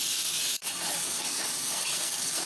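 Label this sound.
frying pan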